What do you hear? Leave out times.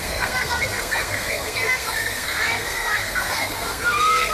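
Torrential rain and gusting wind of a violent thunderstorm, a loud steady rush.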